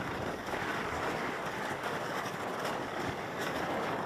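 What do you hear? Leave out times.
Timber Wolf wooden roller coaster train running at speed along its wooden track, heard from the front seat: a loud, steady rumble and rattle of the wheels on the track, mixed with wind rushing over the microphone.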